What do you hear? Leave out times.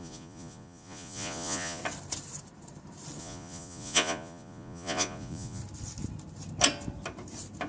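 A 14 mm open-end wrench clinking against the steel flare nut of a power steering line as it is fitted and pulled on.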